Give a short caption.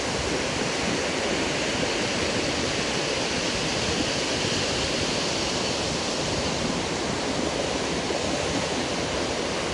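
Ocean surf breaking and washing up a sandy beach, a steady rush of noise with no let-up.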